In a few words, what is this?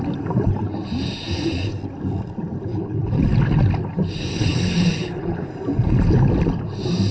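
scuba regulator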